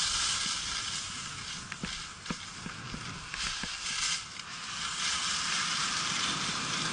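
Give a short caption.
Skis scraping and carving over hard-packed snow on a fast downhill run.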